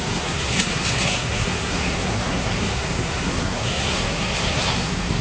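Steady low outdoor rumble with a fainter hiss above it. No distinct event stands out.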